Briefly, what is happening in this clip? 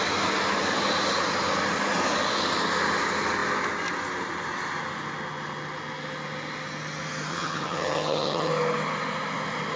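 Motor vehicles on a highway: engines running steadily over tyre and road noise.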